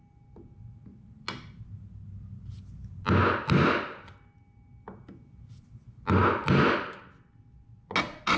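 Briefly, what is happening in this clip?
Several sharp blows of a nylon-faced mallet driving a chisel into cherry to chop the walls of a stopped dado.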